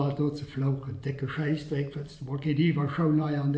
vianden, local dialect
A recording of the local Vianden dialect here spoken as an demonstration by Franz Klasen.
Stereo field indoor recording.
Vianden, lokaler Dialekt
Eine Aufnahme vom lokalen Viandener Dialekt, hier freundlicherweise vorgeführt und gesprochen in einer Demonstration von Franz Klasen. Stereophone Innenaufnahme.
Vianden, dialecte local
Un enregistrement du dialecte local de Vianden, aimablement présenté et prononcé par Franz Klasen. Enregistrement stéréo en intérieur.
Project - Klangraum Our - topographic field recordings, sound objects and social ambiences
Vianden, Luxembourg, 5 October 2011